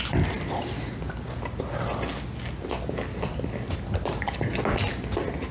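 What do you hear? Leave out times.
A person biting into and chewing pizza and crust: irregular wet mouth clicks and crunches, with a few louder crackles scattered through.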